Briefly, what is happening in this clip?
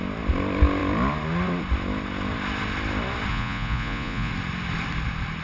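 Motocross bike engine revving up and down as the bike rides a dirt track, heard from the rider's helmet.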